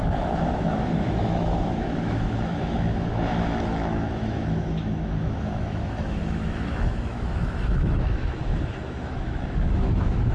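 Seaplane's propeller engines running: a steady multi-toned hum over a continuous low rumble. Louder surges of rumble come at about eight and ten seconds in.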